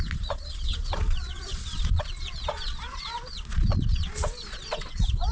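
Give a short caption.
Chickens clucking amid many quick, high chirps.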